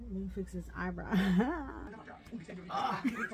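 A woman's excited, drawn-out vocalizing with chuckling, rising in pitch, over a low hum that stops about halfway through. Near the end, other voices join in, talking and laughing.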